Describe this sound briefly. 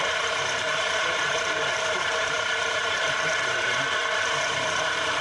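CNC milling machine's end mill cutting into the copper heat spreader of an Intel Core 2 Duo processor: a steady, continuous cutting sound with the spindle's held whine over it.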